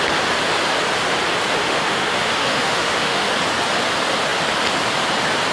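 A steady, even hiss with no distinct events, and a faint click right at the start.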